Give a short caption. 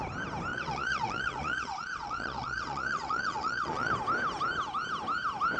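A fire engine's siren starts with a rising wail.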